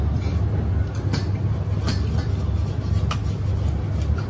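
Sharp, irregular clicks and scrapes of a chef's metal spatula on a steel teppanyaki griddle, about half a dozen strikes, over a steady low hum.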